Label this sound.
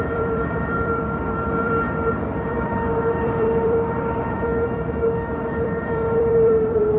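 drone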